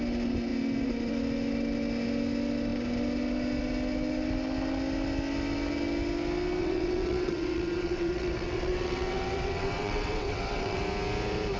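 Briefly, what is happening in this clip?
Kawasaki ZX-10R's inline-four engine at speed on track: the revs climb slowly.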